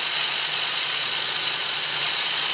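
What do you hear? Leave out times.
Cuttronix CM-10S3 3 kW single-phase core drill motor running steadily under load, turning a 200 mm core bit as it drills. A constant high-pitched motor whine and hiss.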